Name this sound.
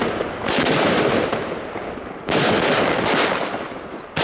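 fireworks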